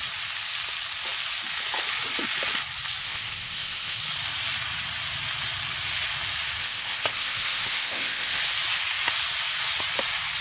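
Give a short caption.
Snake meat and vegetables sizzling hard in a steel wok while a wooden spatula stirs them, with scattered light clicks over the steady frying hiss.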